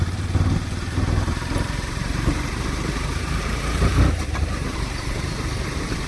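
Motorcycle engine running steadily on the move, with road and wind noise.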